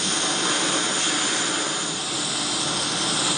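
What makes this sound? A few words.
gas torch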